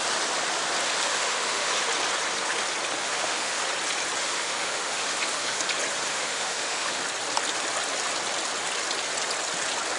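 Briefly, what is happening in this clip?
Fast stream rushing through a narrow rocky channel in white-water rapids: a steady, even hiss of running water, with a couple of brief sharp ticks.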